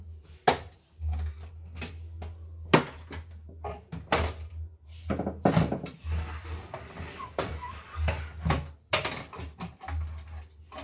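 Hard plastic housing of a computerised embroidery machine being handled and pried off: irregular clacks and knocks, with several sharp, louder clicks.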